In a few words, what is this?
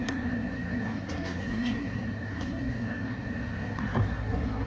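machine hum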